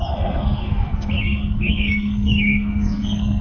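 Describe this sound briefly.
Songbirds singing in a dense, overlapping chorus of short chirps and trills, over a steady low hum.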